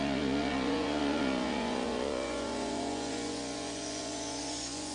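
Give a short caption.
Small Ridgid portable air compressor's motor and pump running steadily as it builds tank pressure, growing gradually fainter.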